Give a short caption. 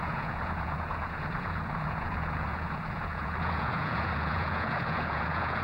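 Fairey Rotodyne hovering low, its tip-jet-driven rotor and two Napier Eland turboprops running: a steady, loud rushing engine noise over a low hum.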